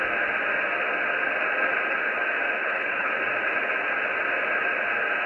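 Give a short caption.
Amateur radio receiver hiss from the RS-44 (DOSAAF-85) satellite downlink: a steady, narrow-band noise with a faint Morse beacon tone keying on and off in it, its pitch drifting.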